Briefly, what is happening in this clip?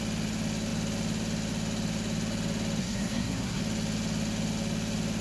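Circular sawmill running: the engine that drives it holds a steady hum while the large head saw blade spins.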